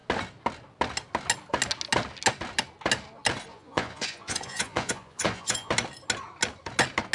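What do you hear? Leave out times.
Cleavers chopping through river snail shells on wooden cutting boards: rapid, uneven knocks with the crack and clink of shell breaking.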